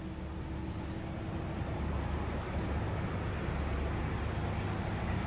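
Steady low background rumble, with a faint steady hum that stops about one and a half seconds in.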